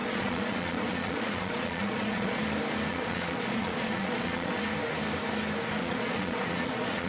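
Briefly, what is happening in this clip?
Rear-wheel turbo trainer whirring steadily as the rider pedals: the rear tyre spinning on the trainer's roller and resistance unit, a constant hum with an even rushing noise.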